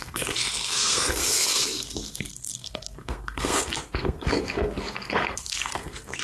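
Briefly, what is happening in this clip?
Close-up biting and chewing of crispy fried chicken, Kyochon Honey Combo: the coating crunches irregularly with each bite, between stretches of chewing.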